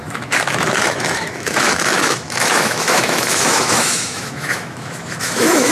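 Rustling and crinkling of plastic-wrapped packages and a bag being handled, in irregular bursts.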